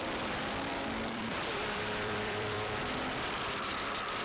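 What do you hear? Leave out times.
Cars at speed on a race track, among them a Porsche 944 S2: engine notes rising in pitch under acceleration, dropping at each gear change and rising again.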